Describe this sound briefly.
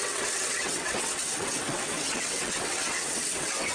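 A steam-hauled train of wooden passenger carriages running along the line, heard from an open carriage window: a steady rush of wheel, track and wind noise with rapid knocks.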